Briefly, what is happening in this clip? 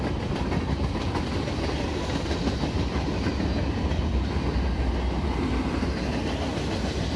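Freight train cars (covered hoppers and boxcars) rolling past on the near track, a steady rumble of steel wheels on rail.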